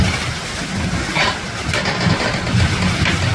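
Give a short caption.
Steady low rumble of a vehicle engine idling.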